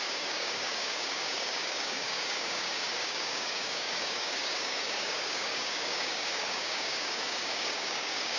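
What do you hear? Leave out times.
Steady rushing of whitewater churning through a river hole below a rock weir, swollen by a dam release.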